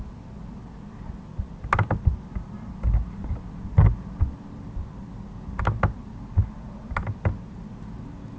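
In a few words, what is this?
keyboard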